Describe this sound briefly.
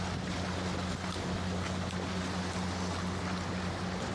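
Boat engine running steadily, a low even hum.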